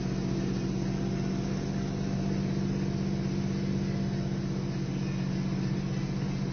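Vehicle engine running steadily at a constant pitch with road noise, a low, even drone heard from inside the vehicle.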